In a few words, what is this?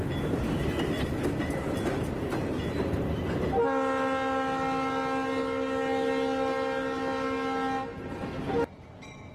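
train horn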